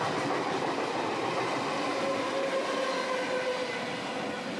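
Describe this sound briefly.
NSW TrainLink Intercity V-set double-deck electric train running close past on the track: a loud rush of wheels and running gear with a steady whine.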